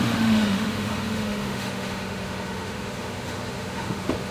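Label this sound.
fire truck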